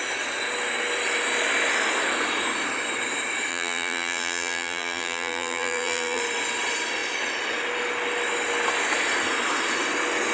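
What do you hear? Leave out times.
Trenitalia Intercity passenger coaches rolling past close by: steady wheel-on-rail rolling noise, with a faint whine that comes and goes.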